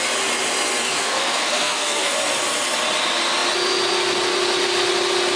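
Jobsite table saw running while ripping 3/4-inch MDF sheet into strips: a steady rushing noise that starts abruptly, with a faint steady hum joining about two thirds of the way through.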